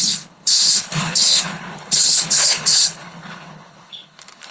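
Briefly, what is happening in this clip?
Dusky lory screeching.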